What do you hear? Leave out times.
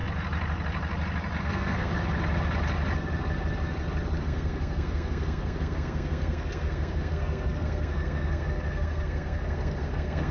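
Oldsmobile 350 diesel V8 idling steadily with a rapid, even clatter.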